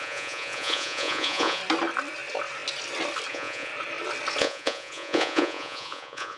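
Kitchen tap running into a stainless steel sink as broccoli is rinsed under the stream. About four and a half seconds in come a few sharp knocks and clinks as a plastic bowl and a metal box grater are handled in the sink.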